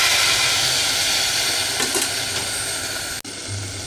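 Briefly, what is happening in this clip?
Water poured into a hot aluminium pressure cooker of fried vegetables and broken wheat, hissing as it hits the hot pan; the hiss slowly dies down.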